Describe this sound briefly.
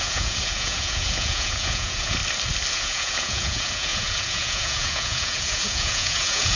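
Fountain water jets spraying up and splashing down onto stone paving, a steady hiss of falling water.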